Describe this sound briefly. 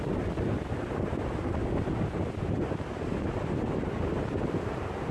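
Small sea waves breaking and washing up a sandy beach in steady, continuous surf.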